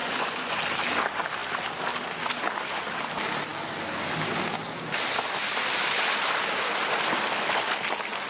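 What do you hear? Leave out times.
Car tyres rolling slowly over a wet gravel road and through puddles: a steady rush of water splashing with the crackle of gravel under the tread.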